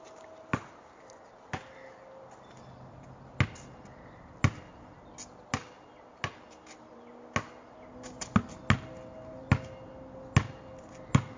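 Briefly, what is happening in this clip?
Basketball dribbled on an asphalt driveway.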